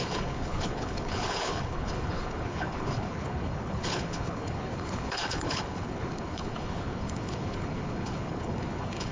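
Wood fire crackling under a wire grill, with small scattered pops, and four short rustling scrapes as food is handled on the grate, the longest about one and a half seconds in.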